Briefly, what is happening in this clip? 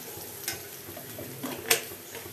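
Long steel spoon stirring sliced onions and spices frying in oil in a steel kadai: a steady sizzle with several metal clinks of the spoon against the pan.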